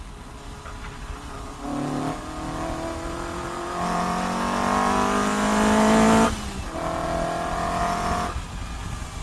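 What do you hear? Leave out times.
Open-top sports car's engine heard from the cockpit while lapping a circuit.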